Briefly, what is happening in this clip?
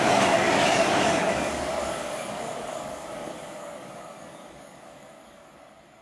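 A freight train of box wagons running away into the distance.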